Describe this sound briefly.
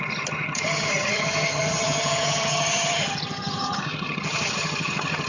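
Electric motors and plastic gearboxes of an RC excavator whining and buzzing as it works its boom and bucket and swings its upper body round, the whine shifting in pitch as each function starts and stops.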